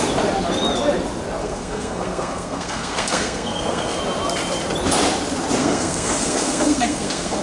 koeln airport, security check - examination
security check and deep inspection.